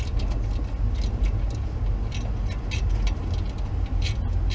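Small, irregular metallic clicks and ticks, two or three a second, from hand-fitting parts and bolts of a direct-drive fan kit onto the water pump pulley of a Ford 460 V8, over a steady low rumble.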